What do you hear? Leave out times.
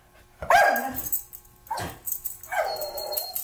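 Norwegian Elkhound barking.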